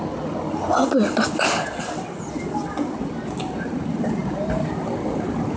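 A young child's brief falling vocal sound, with a few sharp knocks from a phone being handled, about half a second in. Faint steady background hiss runs under it.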